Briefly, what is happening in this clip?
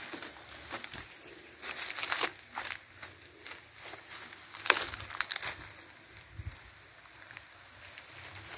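Dry grass and cane leaves rustling and crackling as someone pushes through a thicket, in irregular bursts of sharp crackles with quieter stretches between.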